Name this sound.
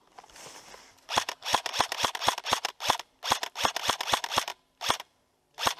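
airsoft gun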